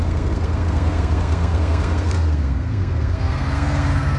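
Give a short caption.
Snowmobile engine running under way, with the rider's sled close to the microphone.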